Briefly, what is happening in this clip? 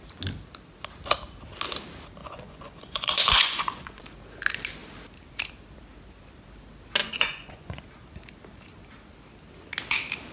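Hands cracking and pulling apart the shell of a cooked lobster.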